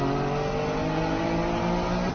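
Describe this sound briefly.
Sports car engines at full throttle in a roll race, rising steadily in pitch through each gear and dropping at several upshifts.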